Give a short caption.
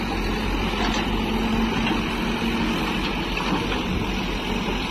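Hyundai 140 hydraulic excavator's diesel engine running steadily while it digs.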